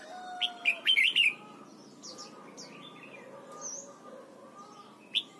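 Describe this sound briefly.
Red-whiskered bulbul singing.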